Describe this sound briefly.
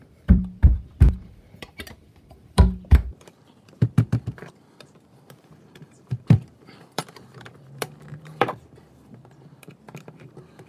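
Scattered clicks and taps of a metal knife blade and fingers against a uPVC window frame.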